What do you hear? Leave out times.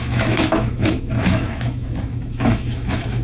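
Cardboard box scraping and rustling on a wooden floor as a cat pushes its head into it and shoves it along, with scattered light knocks. A steady low hum runs underneath.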